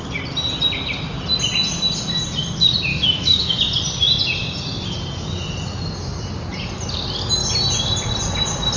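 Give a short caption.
Songbirds singing.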